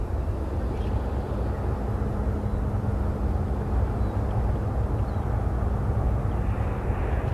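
GE diesel locomotives of a freight train approaching from a distance: a steady low rumble with a constant hum, slowly growing louder.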